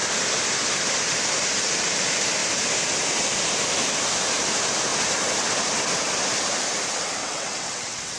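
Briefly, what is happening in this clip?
Ocean surf breaking and washing up a sandy beach, a steady rushing noise that swells and eases with each wave.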